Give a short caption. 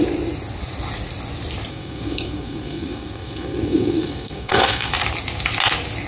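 Gulab jamun dough pieces deep-frying in canola oil: a faint, steady sizzle.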